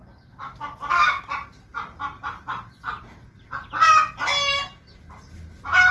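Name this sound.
chicken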